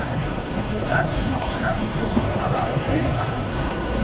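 Indistinct background talking over a steady low workshop noise, with no distinct tool sound.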